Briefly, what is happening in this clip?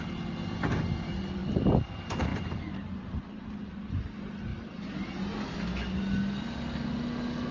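Rear-loading refuse truck engine running steadily while the crew empties wheelie bins.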